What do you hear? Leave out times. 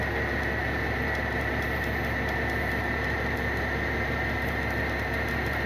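Tow truck engine running steadily with its winch pulling under load, a steady low rumble with a steady high whine over it.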